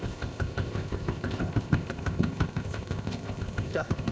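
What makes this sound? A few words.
walking tractor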